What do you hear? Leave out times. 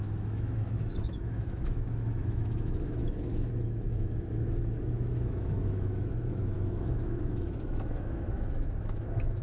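Motor vehicle driving on a rough, potholed forest track.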